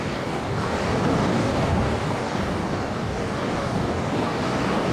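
Steady rush of sea water and spray breaking along a ship's hull as it cuts through waves under way, mixed with wind.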